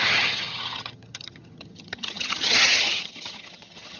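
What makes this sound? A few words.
skis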